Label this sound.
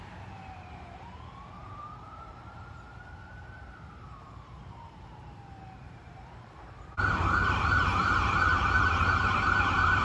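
siren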